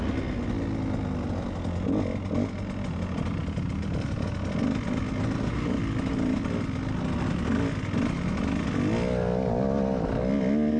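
KTM 150 two-stroke dirt bike engine running as the bike is ridden, its pitch wavering up and down with the throttle, then revving higher near the end.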